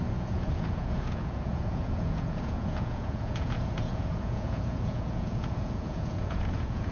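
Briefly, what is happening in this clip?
Bus cabin noise while driving: a steady engine hum and road rumble with a steady mid-pitched drone.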